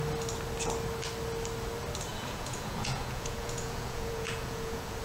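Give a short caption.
Computer mouse clicking: a dozen or so short, irregularly spaced clicks while a 3D model is dragged and rotated on screen, over a faint steady electrical hum.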